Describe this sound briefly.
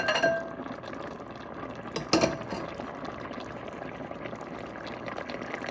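Blended pepper and tomato mix frying in hot oil in an enamelled cast-iron pot, a steady sizzle. A metal spoon stirring it knocks and clinks against the pot many times, and these clinks are the loudest sounds.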